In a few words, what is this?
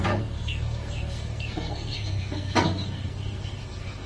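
birds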